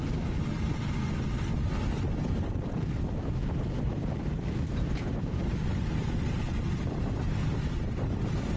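A motorcycle-and-sidecar tricycle running steadily while it travels, with heavy, even wind rumble on the microphone.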